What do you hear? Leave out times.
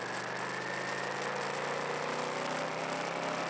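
Motorcycle engine under way, its revs climbing and falling with the throttle, over steady wind rush on the microphone.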